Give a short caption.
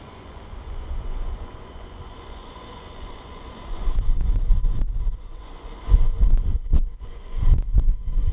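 Electric multiple-unit passenger train on the rails.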